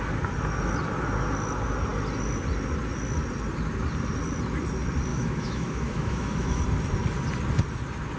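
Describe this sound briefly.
Steady low rumble of a Boeing 737-700's CFM56-7B jet engines on final approach, heard from the ground.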